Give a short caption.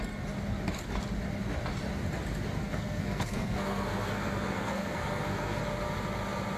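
A short high whistle.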